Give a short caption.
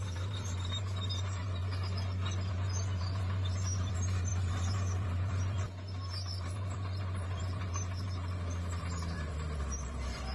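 Heavy diesel engine of a Komatsu bulldozer running steadily under load.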